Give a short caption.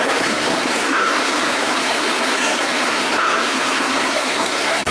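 Spring water trickling and running over rocks in a small stream where it comes out from beneath a mountainside.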